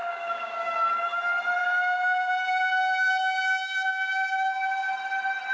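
Outdoor tornado warning siren sounding one long held tone, sagging slightly in pitch about half a second in and then rising back to a steady pitch.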